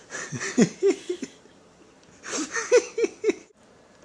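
A person laughing in two bursts of quick, short laughs, the second starting about two and a half seconds in.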